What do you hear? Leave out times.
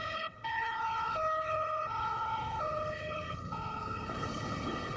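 Two-tone emergency-vehicle sirens.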